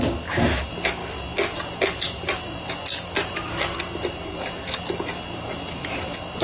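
A person chewing and biting food close to the microphone: irregular sharp crunches and wet mouth clicks, a few a second.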